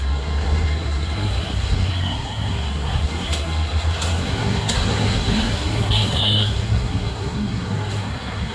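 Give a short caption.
A steady low hum of a vehicle engine.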